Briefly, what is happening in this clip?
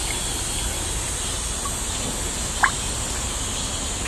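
Rain dripping: scattered single drops tick into standing water and off the roof edge over a faint, steady high-pitched chirring of insects.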